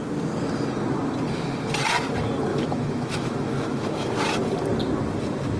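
Shovel scraping and digging into wet dirt and stones a few times, the loudest stroke about two seconds in, over a steady background rush.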